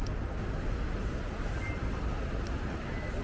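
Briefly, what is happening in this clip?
Steady low rumble of a large station concourse's ambience, with a faint thin high tone running under it and a few faint ticks.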